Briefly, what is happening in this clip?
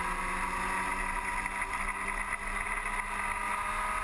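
Onboard sound of a 1960 Cooper T-52 Formula Junior's engine at racing speed.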